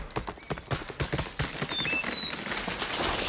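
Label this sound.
chopping bamboo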